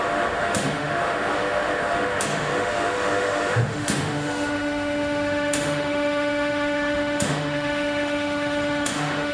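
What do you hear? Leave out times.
Steady machine hum made of several held tones.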